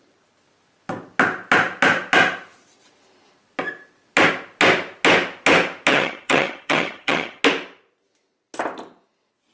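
Hammer driving a brad nail into the corner joint of a wooden frame. There is a lighter first tap, then four quick blows, a short pause, about nine steady blows at a little over two a second, and one last blow near the end.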